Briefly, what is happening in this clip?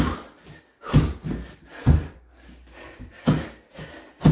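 Bare feet and hands thudding on a wooden floor during high-knee burpees.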